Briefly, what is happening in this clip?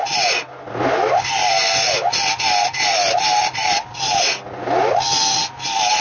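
Hand-held turning tool cutting into a wooden vase blank spinning on a lathe: a scraping, shaving sound in many short passes with brief breaks, with a wavering whine riding along with the cuts.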